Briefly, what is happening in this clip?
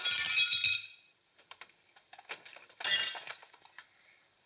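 A glass pane in a door shattering.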